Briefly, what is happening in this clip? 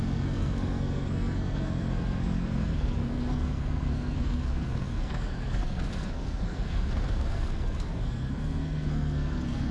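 Engine and road noise heard from inside a moving vehicle's cabin: a steady low engine hum over tyre rumble.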